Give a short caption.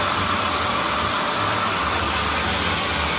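BISSELL SpotClean Pet Pro 2458 portable carpet cleaner's suction motor running steadily as its hand-tool nozzle is drawn across a rug, a loud, even rush of air with a faint high whine.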